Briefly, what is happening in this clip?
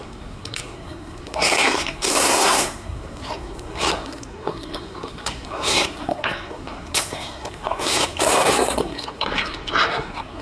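Close-up mouth sounds of eating Indomie goreng instant fried noodles with tekwan fish balls: chewing and slurping in irregular bursts, with a few longer slurps and some sharp, loud smacks.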